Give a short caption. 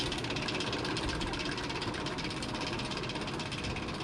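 Roller coaster lift-hill chain hauling a spinning-coaster car up the incline, a steady fast mechanical clatter of chain links and clicking ratchets, heard from on board the car.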